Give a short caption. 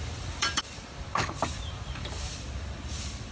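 A few sharp knocks and clinks of kitchen utensils against ceramic bowls and a wooden board.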